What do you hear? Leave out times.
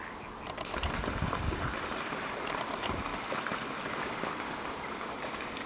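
Waterbirds on a pond.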